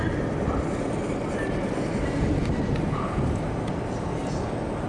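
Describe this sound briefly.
A passenger train approaching along the station lines, a steady rumble with faint voices in the background.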